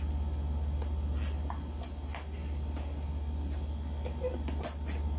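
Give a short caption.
Foil-lined lids being lifted off aluminium foil takeaway trays, with scattered crinkles and sharp clicks, over a steady low hum.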